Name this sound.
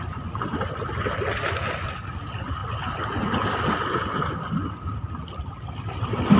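waves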